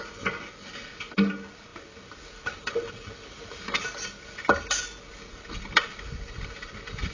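Scattered light knocks and clicks, irregularly spaced a few each second, with a few louder ones: a person scrambling up a brick wall and in through an open uPVC window, knocking over a flowerpot at its foot.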